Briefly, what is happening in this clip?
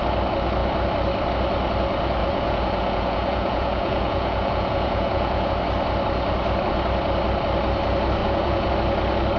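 2008 Cummins ISX inline-six diesel engine idling steadily.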